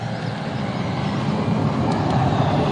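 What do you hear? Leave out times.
A passing vehicle.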